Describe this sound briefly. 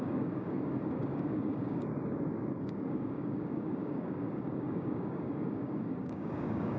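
Steady cabin noise of an Airbus A320 in flight: a constant rush of air and engine noise, heaviest in the low range.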